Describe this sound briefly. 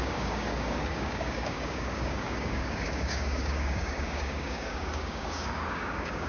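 Wind rumbling on the microphone over the steady noise of road traffic.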